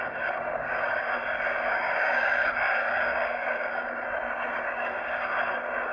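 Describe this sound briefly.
Boeing 777's GE90 jet engines at takeoff power during the takeoff roll, a steady rushing roar heard from a distance.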